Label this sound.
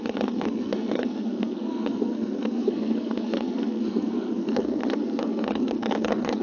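wind noise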